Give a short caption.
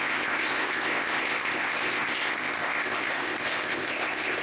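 Audience applauding steadily: many people clapping at once in a reverberant church.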